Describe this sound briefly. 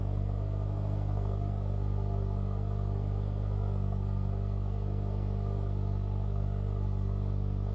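2016 Subaru WRX's turbocharged flat-four starting up through a Nameless Performance resonated midpipe and axle-back muffler delete.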